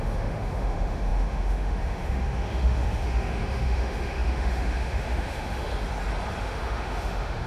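Commuter train running: a steady low rumble with an even haze of rail noise.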